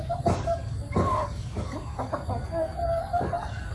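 Chickens clucking, a string of short clucks with a few drawn-out calls, over a steady low rumble.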